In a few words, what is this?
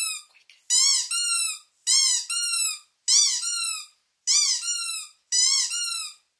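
dog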